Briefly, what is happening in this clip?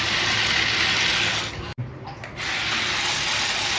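Small electric motors and gearboxes of radio-controlled construction models whirring in repeated bursts, starting and stopping many times.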